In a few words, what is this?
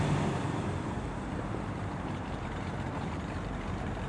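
truck engine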